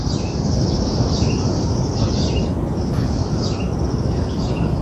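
Rural outdoor ambience: a steady high insect buzz with scattered short bird chirps over a low background rumble. A brief noisy rustle comes near the end.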